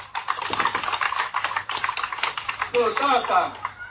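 Crowd clapping: a dense, irregular patter of hand claps for about three seconds, giving way to voices near the end.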